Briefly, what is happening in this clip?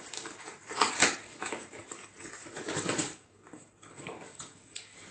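Cardboard box being opened by hand: irregular scraping and rustling of the cardboard lid and flaps.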